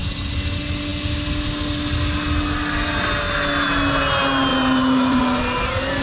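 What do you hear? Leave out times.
Electric motor and propeller of an E-flite Pitts S-1S 850mm RC plane whining in flight.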